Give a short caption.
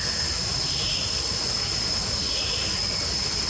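Forest insect chorus: a steady high-pitched drone throughout.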